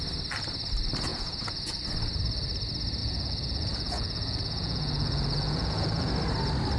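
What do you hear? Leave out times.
Crickets chirring steadily.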